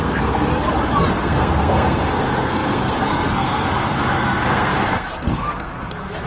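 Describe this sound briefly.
Several emergency-vehicle sirens wailing together, their pitches sweeping slowly up and down and overlapping.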